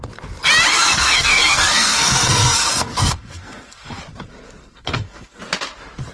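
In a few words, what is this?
power drill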